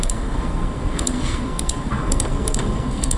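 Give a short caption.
Irregular clicks of a computer mouse and keyboard at a desk, many small clicks at uneven spacing.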